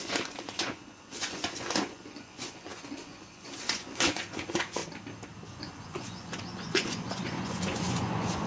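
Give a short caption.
Clear plastic sheet over a stingless-bee hive box crinkling and crackling in irregular bursts as hands handle and smooth it.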